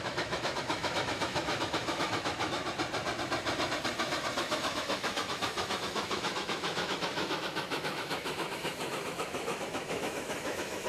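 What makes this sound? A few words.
steam locomotive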